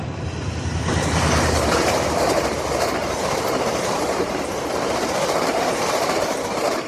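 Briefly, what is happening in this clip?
A diesel-electric locomotive passes close by hauling passenger coaches. First its engine drone grows louder as it approaches.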